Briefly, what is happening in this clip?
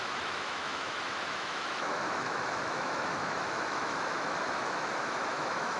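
Heavy rain pouring down on a railway platform and tracks.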